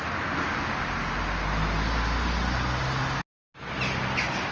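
Street noise with a car engine rumbling past, the rumble swelling in the middle and breaking off suddenly about three and a half seconds in. After that, small birds chirp in short notes over the street background.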